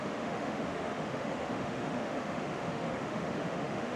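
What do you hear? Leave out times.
Steady, even rushing noise with no distinct events.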